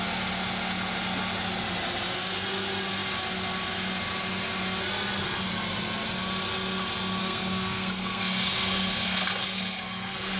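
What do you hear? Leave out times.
Dennis Eagle refuse lorry's diesel engine running steadily while wheelie bins are emptied at the rear.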